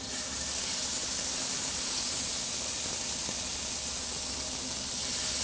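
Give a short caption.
Pieces of meat searing in hot oil in a skillet.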